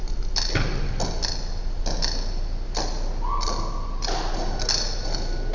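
Table tennis ball being struck by bats and bouncing on the table: a quick, irregular series of sharp clicks, about one every half second to a second.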